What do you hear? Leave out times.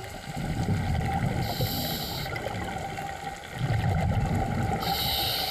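A diver breathing underwater.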